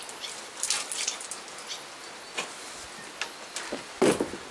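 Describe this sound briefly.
Wet leather hiking boots being handled and pulled off: small scrapes, rustles and clicks.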